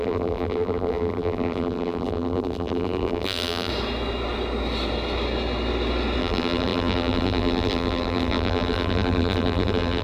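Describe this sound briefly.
Interior running noise of a NefAZ 5299 city bus under way, its Cummins ISBe diesel engine and road rumble steady.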